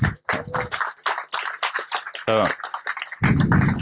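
Laptop keyboard being typed on: a quick, irregular run of key clicks, heard through the lectern microphone.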